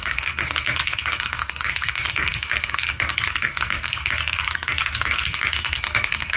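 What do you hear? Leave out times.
Custom Gas67 mechanical keyboard with lubed Cherry MX Black linear switches on a polycarbonate plate.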